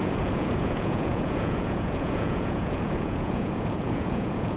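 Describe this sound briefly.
Steady wind rushing over the camera microphone from the airflow of a tandem paraglider in flight.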